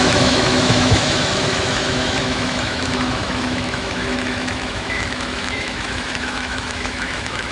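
ETR 500 Frecciarossa high-speed electric train running away after passing, its rumble fading steadily as it recedes, with a steady low hum underneath. A single short knock about a second in.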